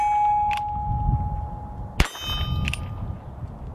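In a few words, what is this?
revolver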